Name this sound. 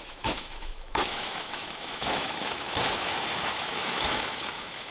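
impacts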